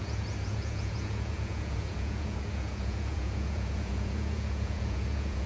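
A steady low mechanical hum with a constant noisy hiss over it, unchanging throughout.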